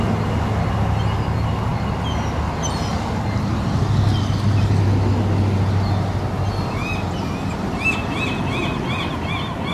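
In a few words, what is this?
gull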